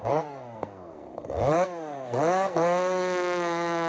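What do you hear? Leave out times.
Ported Husqvarna 266XP two-stroke chainsaw with a 28-inch bar and a 'baby C' filed chain, bucking a log. It makes four long full-throttle runs through the wood, dropping to idle and blipping the throttle between them.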